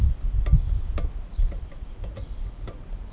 Große Ackerhosgasse, Altstadt, Erfurt, Deutschland - Drain Percussion
Prominent are the percussive sounds occurring in a drain pipe, birds & cars make up the background of this soundscape on an early Sunday morning in Erfurt.
Deutschland, Europe